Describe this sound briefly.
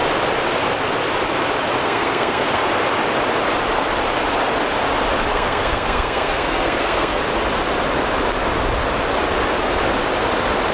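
Steady rushing of wind and Lake Superior surf, with a few low gusts buffeting the microphone.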